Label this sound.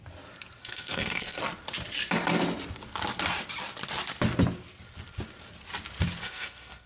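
plastic wrap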